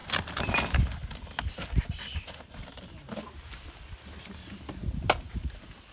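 A cardboard box being closed, lifted and carried: irregular knocks and scuffs of cardboard, loudest with a sharp knock about four and a half seconds in, then footsteps on gravel as it is carried off.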